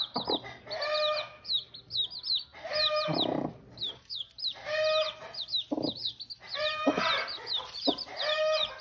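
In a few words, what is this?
chicks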